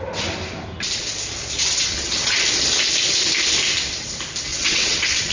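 Water from a wall tap pouring and splashing onto a bare leg and a concrete shower floor, starting about half a second in.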